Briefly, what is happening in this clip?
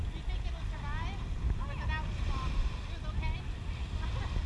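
Steady wind rumbling on the microphone at the shoreline.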